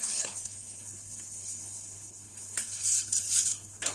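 Spatula scraping against the tawa and a steel plate while a semolina dosa is folded and lifted off: short bursts of scraping near the start and again about three seconds in.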